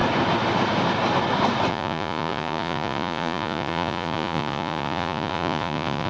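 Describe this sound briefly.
A passenger train running on the rails: a steady, unbroken rolling noise of wheels on track.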